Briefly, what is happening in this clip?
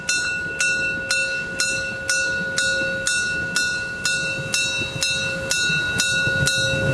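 Narrow-gauge steam locomotive starting away.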